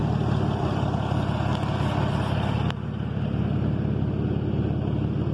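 Car engine idling steadily with the air conditioning on, and one sharp click about halfway through. The AC's low-pressure switch is failing and cutting the compressor out.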